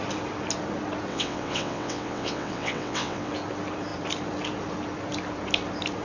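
Close-up eating sounds: fried rice being chewed and gathered by hand on a paper plate, a scatter of short soft clicks and smacks a few times a second. A steady low hum runs underneath.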